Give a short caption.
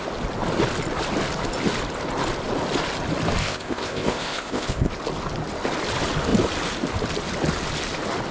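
Steady rush of water through a shallow river rapid, an even hiss with no let-up.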